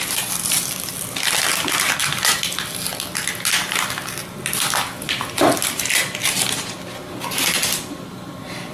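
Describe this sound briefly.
Protective paper backing being peeled off an acrylic robot-car chassis plate and crumpled in the hand: irregular bursts of crinkling and crackling, with a few sharper snaps.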